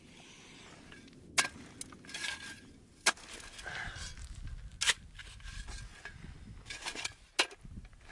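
Shovel digging into dry, stony dirt: four sharp stabs of the blade about every two seconds, with crunching and scraping of soil between them.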